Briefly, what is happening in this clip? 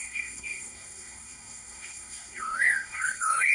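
Chestnut-capped laughingthrush (poksay mandarin) singing. First comes a quiet run of about eight short whistled notes.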